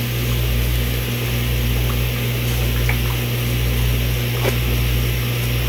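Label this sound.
aquarium pump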